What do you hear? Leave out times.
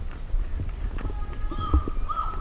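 Irregular footsteps and knocks on pavement around metal bike racks, over low rumbling wind on the microphone, with a couple of short voice sounds.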